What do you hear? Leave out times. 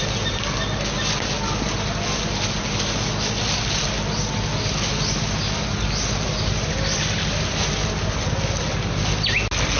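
Outdoor ambience under a steady low hum, with soft rustles and a few clicks from gloved hands handling boiled chicken legs in a plastic basket.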